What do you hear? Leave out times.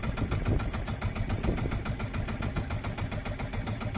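The small engine of a motorized outrigger fishing boat running steadily, a fast even putter that does not change.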